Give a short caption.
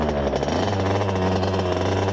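A 50cc two-stroke motocross bike's engine running close to the microphone, its pitch rising and falling again and again as the throttle is blipped and eased off at low speed.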